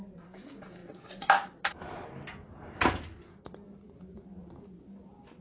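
Pigeons cooing repeatedly, with a few sharp knocks about one and a half seconds in and a louder clattering knock about two and a half seconds in.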